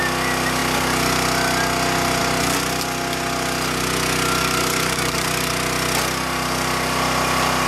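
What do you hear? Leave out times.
Small gas engine of a Cub Cadet hydraulic log splitter running steadily, its note shifting several times as logs are split under load.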